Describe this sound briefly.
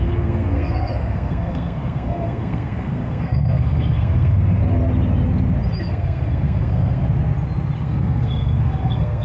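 Wind rumbling on the microphone, with small birds chirping in short repeated calls.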